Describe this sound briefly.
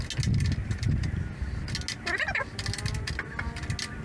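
Irregular metallic clicks and clinks of a long-handled socket wrench working a motorcycle exhaust mounting bolt, over low thumps and rustling from handling the tool.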